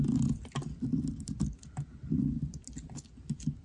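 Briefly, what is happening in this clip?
A snap-off utility-knife blade cutting small crumbly chunks off a dry bar of soap: irregular clicking crackles and scrapes, coming in denser, louder clusters a few times.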